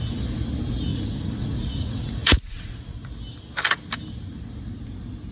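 Browning Maxus 2 semi-automatic shotgun's action being worked by hand: one loud, sharp metallic clack about halfway through, then a quick cluster of clicks a second or so later as the bolt handle is drawn back, and a faint click near the end.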